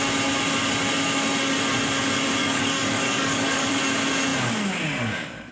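Electric mixer-grinder running steadily at full speed, its motor grinding dry rolled oats into flour in a stainless-steel jar. About four and a half seconds in it is switched off and the motor's pitch falls as it spins down to a stop.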